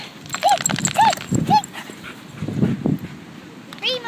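Dog giving four short, high whining yelps in quick succession in the first two seconds, then the scraping of its paws digging in loose sand.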